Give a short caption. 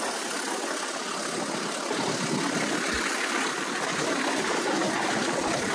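CC203 diesel-electric locomotive running under load, heard from the train with the steady rumble of the coaches on the rails.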